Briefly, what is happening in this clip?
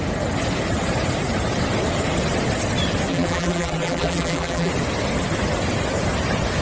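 Fast-flowing muddy floodwater rushing steadily, a continuous even rush with no breaks.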